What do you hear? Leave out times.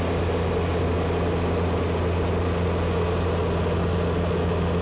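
Turboprop engine and propeller of a de Havilland Canada DHC-2 Turbo Beaver droning steadily in flight.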